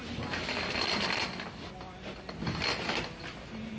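Heavy eyelet curtains pulled shut along a metal curtain pole: the rings and fabric slide with a scraping rustle, once about a second in and again, more briefly, near three seconds.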